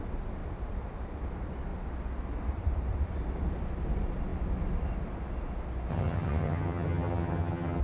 中山區圓山里, Taipei City - Highway
On the highway below, .Sunny afternoon
Please turn up the volume a little
Binaural recordings, Sony PCM D100 + Soundman OKM II